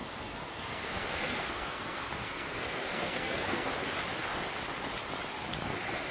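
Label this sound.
ocean waves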